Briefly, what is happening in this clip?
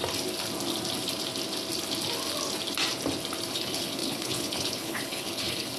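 Steady sizzling hiss of beef patties frying in oil on a tawa, with a metal spoon clicking and scraping against a ceramic plate as shredded cabbage and mayonnaise are mixed.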